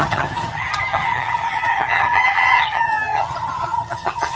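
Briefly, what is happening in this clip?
Gamefowl roosters crowing and chickens clucking, several birds calling over one another above a steady low hum.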